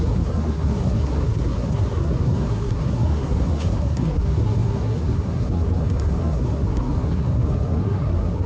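Steady low rumble of a car driving at expressway speed, heard from inside the cabin, with road and tyre noise from the wet road surface.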